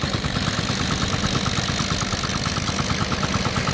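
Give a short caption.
Vintage tractor engine running steadily, with a loud, rapid, even beat of exhaust pops.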